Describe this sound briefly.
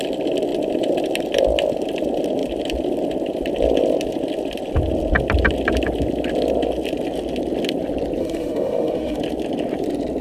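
Hydrophone recording of underwater noise.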